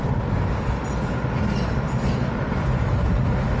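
Low, steady rumble of city street traffic. It drops out sharply for a moment near the end.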